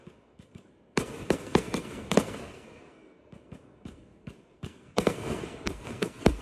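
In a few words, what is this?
fireworks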